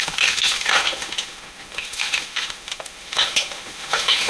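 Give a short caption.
Bricks being pulled loose by hand from the top of an old brick wall being demolished: scattered sharp clinks and knocks.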